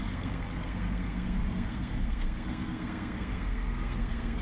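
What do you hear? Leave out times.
Inside a Solaris Urbino 12 city bus.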